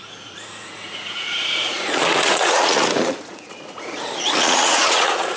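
Traxxas Deegan rally RC car with a Castle brushless motor: a rising electric motor whine as it speeds up, then two loud stretches of the tyres scrabbling and sliding on loose sand and gravel, about two and a half and four and a half seconds in.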